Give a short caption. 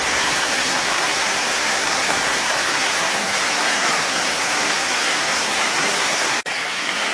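Steady rush of running water.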